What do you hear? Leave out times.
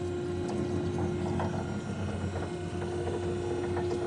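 Machine running with its gear and toothed-belt drive turning: a steady hum with one strong held tone and a wash of wet, splashing noise.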